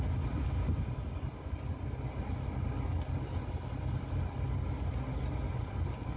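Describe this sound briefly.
Car engine running and tyres rolling as the car reverses slowly, heard from inside the cabin as a steady low rumble.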